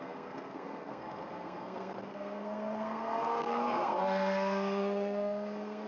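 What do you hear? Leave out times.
Car engines at speed on a race track, heard from inside a car under way.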